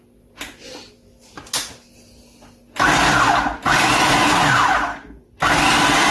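Electric mini food chopper pulsed to coarsely chop onion chunks in its plastic bowl. After a few faint clicks, the motor runs in three pulses from about halfway through, its pitch sagging as the blade bites into the onion.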